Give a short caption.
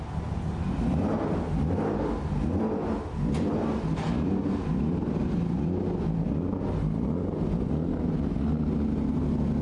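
Turbocharged 2.5-litre engine of a 1997 BMW E36 compact race car running at idle.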